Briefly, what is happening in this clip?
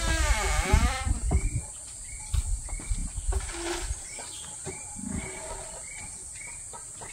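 Rural outdoor ambience: a steady high insect drone under a bird's repeated short calls.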